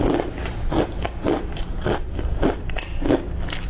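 Chewing crisp broccoli florets close to the microphone: a run of sharp crunches, about three a second.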